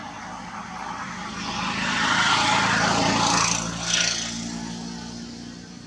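An engine passes by: a steady drone swells to its loudest about two and a half seconds in, then fades away.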